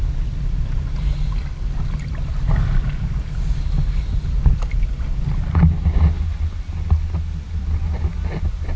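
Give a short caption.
Prijon Seayak 500 LV sea kayak being paddled: scattered paddle splashes and water slapping the hull over a steady low rumble.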